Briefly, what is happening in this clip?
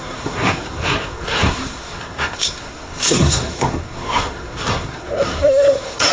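Screw-handled bar clamps being slid on and tightened against the edges of cabinet panels: scattered clicks and knocks of metal clamp jaws on the wooden carcass.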